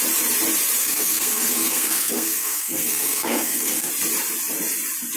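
Onion and spice masala sizzling steadily in hot oil in a metal pot while being stirred, with a metal spoon knocking against the pot twice.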